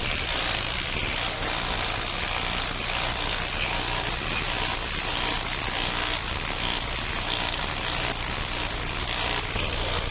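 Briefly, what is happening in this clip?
Hand-held power grinder running steadily with a bright hiss as it cuts into the carving material.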